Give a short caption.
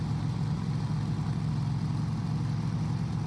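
A 757-cubic-inch radial aircraft engine in a custom pickup truck idling steadily.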